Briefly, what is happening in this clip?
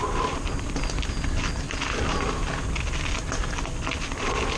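Mountain bike rolling over a loose gravel track: the tyres crunch on stones with many small irregular clicks and pops, and the bike rattles. Under it runs a steady low rumble of wind on the helmet-mounted microphone.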